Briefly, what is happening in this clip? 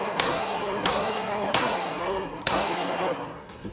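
Handgun fired in a quick string.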